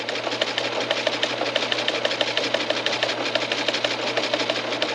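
A small machine clattering: fast, even mechanical clicking over a steady low hum, fading out near the end.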